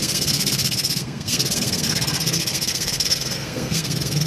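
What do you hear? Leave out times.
Aerosol brake cleaner spraying in long hissing bursts that start and stop abruptly.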